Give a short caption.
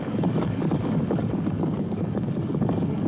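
A herd of horses galloping, a steady rumble of many hoofbeats.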